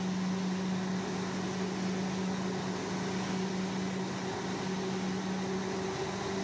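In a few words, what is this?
truck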